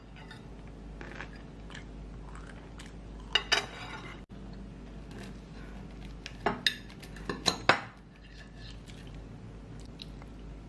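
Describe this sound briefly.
A fork clinking and scraping against a plate while cutting and lifting pieces of waffle topped with ice cream.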